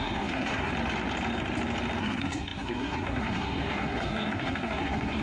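Yanmar ViO55-6A mini excavator's 47 hp Tier 4 diesel engine running steadily with a fast, even clatter while the machine works. A steady low whine sits under it, and a faint high tone comes and goes.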